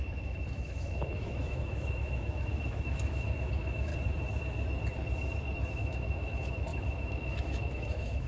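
Diesel locomotive engine idling: a steady low rumble with a thin, steady high-pitched whine over it.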